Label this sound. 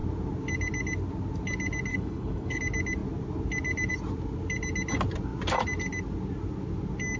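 car chime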